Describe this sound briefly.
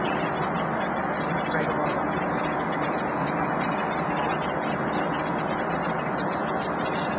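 Steady cabin noise of a jet airliner in cruise flight: an even, unbroken rush of engine and airflow noise.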